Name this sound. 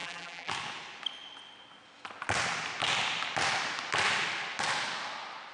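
basketball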